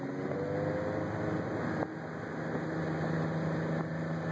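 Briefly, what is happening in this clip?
Motorboat engine running under way while towing two inflatable tubes, over a steady rush of churning wake water.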